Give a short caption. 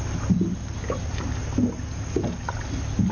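Steady low rumble of wind and water around a small fishing boat, with a faint steady high whine and scattered light knocks and clicks as a small crappie is reeled in on a spinning rod.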